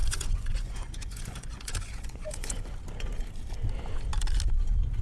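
Dry straw stubble and hard soil clods crackling and crunching in quick, irregular bursts as a metal detector coil is swept low over them and the ground is walked across.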